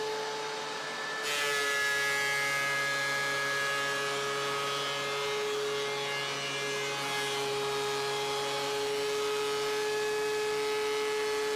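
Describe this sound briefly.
DeWalt DW735 thickness planer starting up.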